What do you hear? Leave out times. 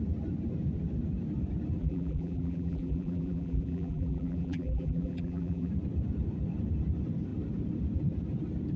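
Steady low rumble of jet engines and rushing air heard inside the cabin of an Airbus A320-family airliner in flight.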